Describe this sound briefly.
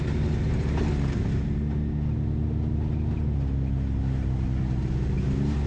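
Side-by-side UTV engine running on a trail ride.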